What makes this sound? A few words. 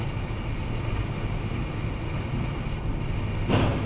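car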